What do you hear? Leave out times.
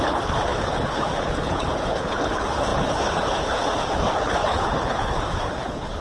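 Steady rushing of wind and water, with wind buffeting the microphone.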